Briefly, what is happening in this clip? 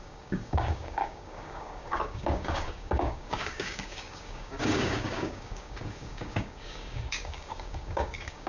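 Hands unwrapping and handling a trading-card box: crinkling of plastic wrap in short spells, with scattered taps and clicks of cardboard boxes handled and set down on the table.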